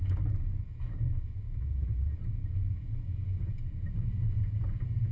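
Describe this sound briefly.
Muffled low rumble of a 4x4 SUV crawling over a rocky off-road trail, picked up by a camera mounted on the vehicle, with irregular knocks and jolts as it lurches over rocks.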